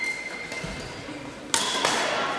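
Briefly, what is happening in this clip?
Badminton rackets striking shuttlecocks, about half a dozen sharp hits spread irregularly, echoing in a large sports hall, with short high squeaks of court shoes on the floor between them.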